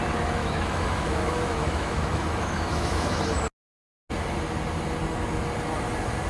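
Diesel engine of a Caterpillar tracked excavator running steadily as the machine works, cutting out to silence for about half a second around three and a half seconds in.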